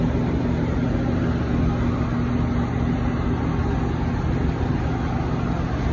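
Steady city background heard from a high balcony: a constant low rumble of distant traffic with a level low hum running under it.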